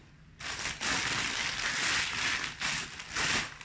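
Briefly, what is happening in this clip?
Rustling and crinkling as garments are handled and unfolded close to the microphone.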